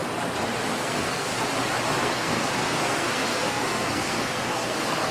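Small surf of the Gulf of Mexico washing onto a sandy beach, a steady, even hiss.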